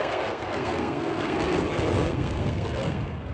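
Jet engine roar from the Blue Angels' F/A-18 Super Hornets flying in diamond formation: a loud, steady rushing noise that swells about two seconds in and eases slightly near the end.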